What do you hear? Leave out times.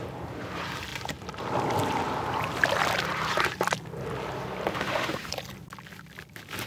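Dried red-dirt blocks crumbled by hand into a basin of water: gritty crunching of the dirt with sloshing, and grains pouring and trickling into the water, in repeated waves.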